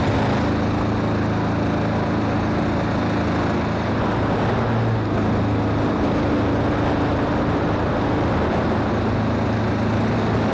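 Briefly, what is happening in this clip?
Mud motor running steadily under way, pushing a 14-foot aluminum boat, its engine note holding an even pitch, with water rushing along the hull.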